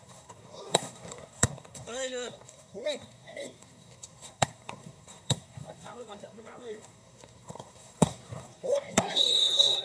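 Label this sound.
volleyball game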